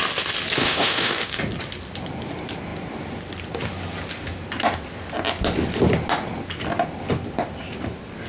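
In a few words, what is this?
plastic wrapping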